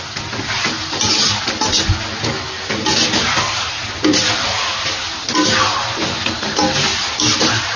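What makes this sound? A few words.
stir-frying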